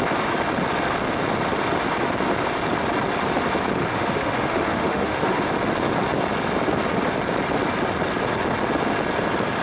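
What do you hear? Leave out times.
Helicopter engine and rotor noise heard from on board: a steady rushing drone with a few fixed whining tones.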